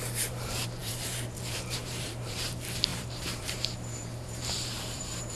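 Large kitchen knife sawing through a whole watermelon's rind and flesh: faint, irregular cutting strokes over a steady low hum.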